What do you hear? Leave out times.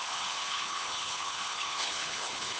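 Sawmill band saw cutting lengthwise through a pine cant: a loud, steady, high-pitched sawing noise with machinery running under it. Its highest hiss drops away and comes back several times.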